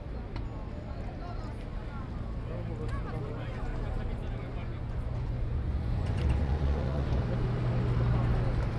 Ascolto il tuo cuore, città. I listen to your heart, city, Chapter LXXXVII - Monday at Piazza Vittorio with Frecce Tricolori passage in the time of COVID19 soundscape
"Monday at Piazza Vittorio with Frecce Tricolori passage in the time of COVID19" soundscape
Chapter LXXXVII of Ascolto il tuo cuore, città. I listen to your heart, city
Monday, May 25th 2020. Piazza Vittorio Veneto, Turin, with Frecce Tricolori aerobatic aerial patrol seventy-six days after (but day twenty-two of Phase II and day nine of Phase IIB and day three of Phase IIC) of emergency disposition due to the epidemic of COVID19.
Start at 2:58 p.m. end at 3:28 p.m. duration of recording 30’’00”
Coordinates: lat. 45.06405, lon. 7.69656
Piemonte, Italia